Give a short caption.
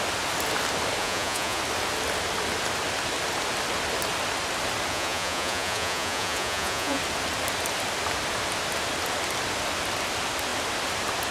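Water drops falling from the wet forest canopy into a puddle, with a few faint ticks over a steady even hiss of water.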